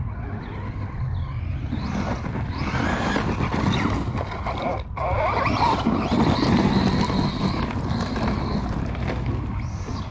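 Brushless Traxxas Rustler 4x4 RC truck, running on a 3D-printed PLA spur gear, driven hard over gravel and grass: a high motor and drivetrain whine rising and falling with the throttle, over the noise of tyres scrabbling and skidding on the gravel.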